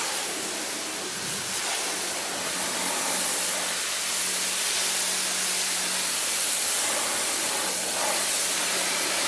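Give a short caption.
Electric pressure washer running: the steady hiss of the high-pressure water jet blasting mud off a car's bodywork over the pump motor's low hum. The hum breaks off a few times.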